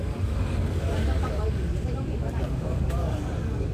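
Voices of people talking in the background over a steady low rumble.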